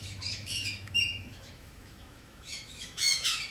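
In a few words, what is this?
parrot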